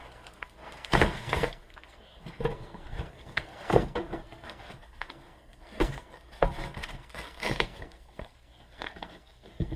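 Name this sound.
packing foam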